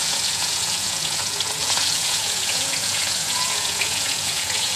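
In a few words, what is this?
frying fish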